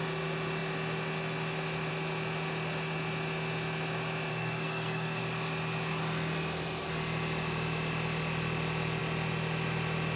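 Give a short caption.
CNC milling machine cutting a part under flood coolant: a steady spindle and cutting whine over the hiss of coolant spray.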